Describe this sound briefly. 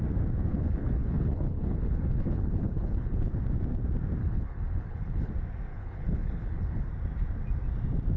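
Wind buffeting the camera's microphone: a loud, uneven low rumble.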